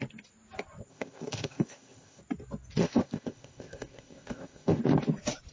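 Scattered clicks and knocks of pliers and a speargun stock with its rubber bands being handled, louder about five seconds in.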